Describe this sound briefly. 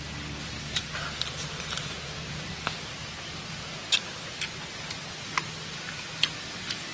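Eating with the hands: irregular sharp clicks of chewing and lip-smacking over a steady hiss.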